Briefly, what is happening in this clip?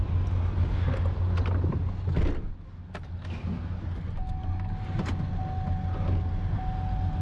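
Truck engine running as the truck backs up, heard from inside the cab with a steady low rumble.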